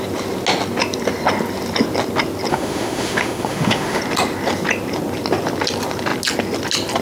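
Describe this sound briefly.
A man chewing a mouthful of charred chicken thigh, picked up close by a clip-on microphone: many small, irregular clicks and crunches of chewing.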